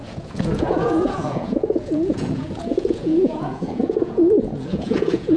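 Racing pigeons cooing in a wicker basket: a run of low, wavering coos, about one a second.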